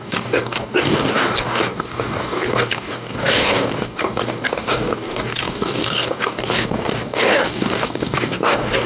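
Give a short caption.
Close-miked eating sounds: wet chewing and many irregular crisp crunches as a mouthful of nasi goreng and crispy fried bakwan corn fritter is bitten and chewed.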